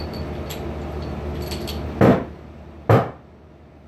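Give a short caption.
Metal tools and pump parts knocking and clinking on a workbench: a few light ticks.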